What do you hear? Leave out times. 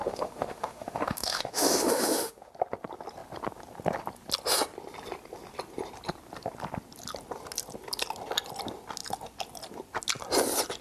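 Close-miked eating of thick jjajang noodles in black bean sauce.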